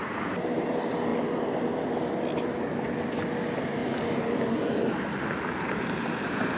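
Steady drone of an engine passing by, with a faint hum that stops about two-thirds of the way through.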